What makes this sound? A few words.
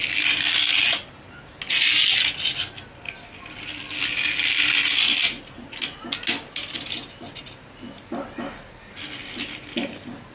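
toy car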